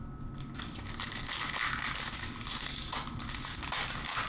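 Foil trading-card pack wrapper being torn open and crinkled, a dense run of rustling crackles starting about half a second in.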